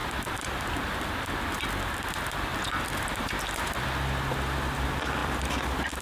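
Wood fire burning in a small steel barrel stove, crackling with sharp irregular pops over a steady rush of flame. A low steady hum joins briefly about four seconds in.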